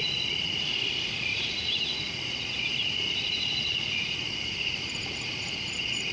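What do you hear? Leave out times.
Steady dusk chorus of insects trilling.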